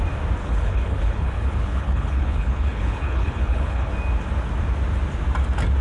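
Steady low outdoor rumble under a soft hiss, with one brief sharp sound near the end.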